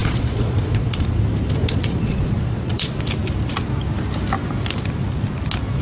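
Dry sticks and twigs being handled and snapped by hand: a scatter of short sharp clicks and cracks, the loudest about two and a half seconds in.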